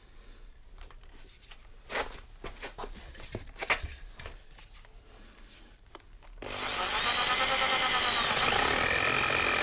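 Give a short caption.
Corded electric drill with a spade bit boring a hole down into a wooden log, after a few light knocks as the bit is set in place.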